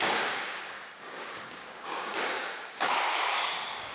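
Squash rally: the ball is struck by racquets and smacks off the court walls, several sharp cracks about a second apart, each echoing in the enclosed court. The loudest hit comes about three seconds in.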